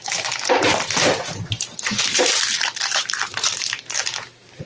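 Crinkly yellow plastic blind bag being pulled out of a cardboard box compartment and handled: a busy crackling rustle that dies away near the end.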